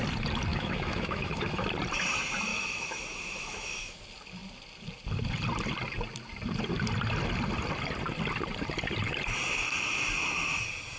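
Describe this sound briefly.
A scuba diver breathing through a regulator underwater: a hissing inhale.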